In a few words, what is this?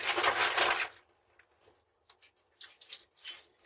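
keys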